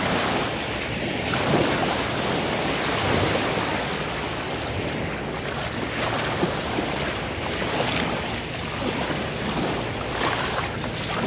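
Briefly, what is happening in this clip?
Small waves breaking and washing over a shallow sandy lake shore.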